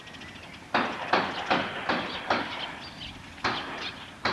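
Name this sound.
clacking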